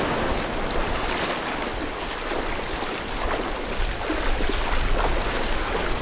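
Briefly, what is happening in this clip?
Wind buffeting the microphone with a low, gusty rumble, over waves washing on a beach.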